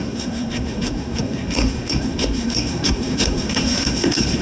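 Knife sawing through the baked, flaky lattice crust of a chicken pot pie: a run of short, crisp crunches, about three a second, starting a couple of seconds in.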